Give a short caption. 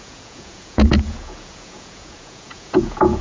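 Irregular knocks and clunks of a landing-net pole and paddle bumping against a kayak hull.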